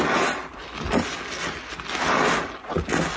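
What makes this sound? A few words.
sponge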